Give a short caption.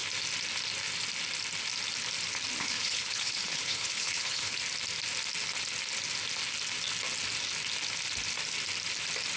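Beef short ribs searing in hot fat in a cast-iron Dutch oven: a steady sizzle dotted with small crackling spatters.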